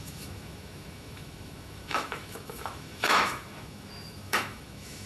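A bowie knife being handled in its scabbard: several short, sharp clicks and knocks, the loudest about three seconds in.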